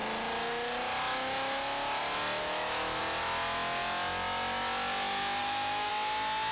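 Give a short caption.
BMW M3's V8 making a wide-open dyno pull on a chassis dyno.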